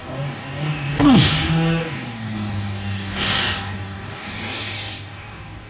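Heavy canvas sandbags, 175 lb in all, dropped onto a concrete slab: one loud thud about a second in, with a grunt from the lifter as they land. Then two long, heavy exhales as he recovers.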